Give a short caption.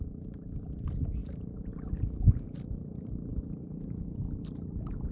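Water sloshing and lapping against a small wooden outrigger canoe on choppy sea, with wind rumbling on the microphone.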